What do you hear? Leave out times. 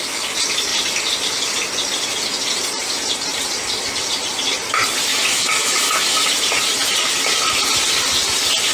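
Chopped garlic sizzling steadily in hot oil in a steel kadhai.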